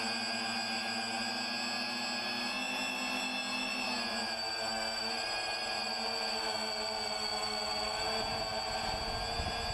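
X580 quadcopter's electric motors and propellers whining steadily, heard close up from a camera on the frame; the pitch drops slightly about four and a half seconds in, and a low rumble joins in the second half.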